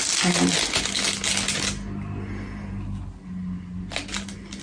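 Rapid crackling and clicking of plastic and card cosmetics packaging being handled, for about two seconds, then only a few soft clicks.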